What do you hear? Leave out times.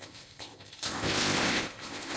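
Clear plastic zip-lock bag being handled and opened.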